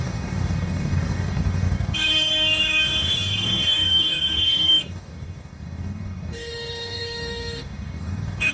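ATV engines running low. About two seconds in, a vehicle horn sounds for about three seconds. A second horn at a different pitch follows for over a second, and quick repeated toots start near the end.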